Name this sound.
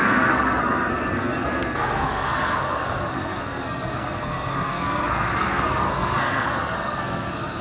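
ambient noise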